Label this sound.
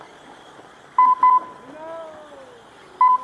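lap timer beep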